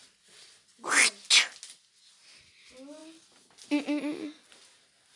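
A young child's voice making playful non-word noises: two sharp breathy hisses about one and one and a half seconds in, then a few short pitched squeals a little past the middle.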